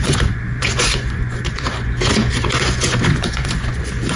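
Soft rustling and handling of a cash-stuffing binder: plastic envelope pages and paper bills being flipped, with a few light clicks and taps.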